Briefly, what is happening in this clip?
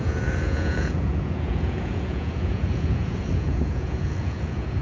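Diesel-hauled passenger train crossing a viaduct: a steady, even rumble of locomotive and coach wheels on the bridge, mixed with street traffic below.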